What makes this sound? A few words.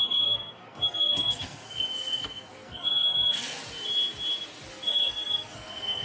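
smoke alarm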